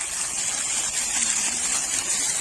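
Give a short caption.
Frothy water gushing and splattering steadily from the delivery pipe of a compressor-driven bore-well pump, where compressed air lifts the water up the bore.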